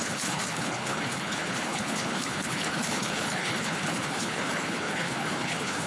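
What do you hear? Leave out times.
Groundhog chewing and crunching romaine lettuce.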